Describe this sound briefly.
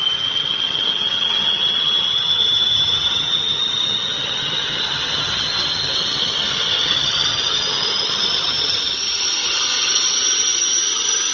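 The small turbine engine of a Mosquito XET ultralight helicopter spools up during startup.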